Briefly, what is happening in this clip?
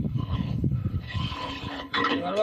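Long steel bar knocking against a crawler excavator's steel track links and undercarriage: a series of sharp, irregular metal clinks, several with a short ringing tone.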